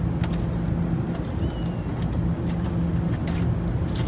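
Brass hose fitting being screwed by hand onto an RV's city water inlet: light, irregular metallic clicks and scrapes. A steady low hum runs underneath.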